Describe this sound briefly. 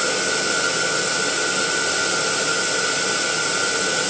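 Air pump running steadily, inflating a set of latex balloons: a constant rush of air with a thin steady whine.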